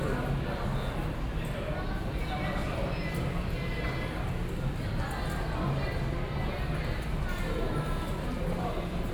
in the Station hall, Station broadcast messages, Sony PCM D50 + Soundman OKM II